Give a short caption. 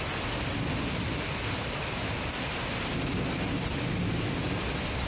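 Monsoon thunderstorm: steady rain falling.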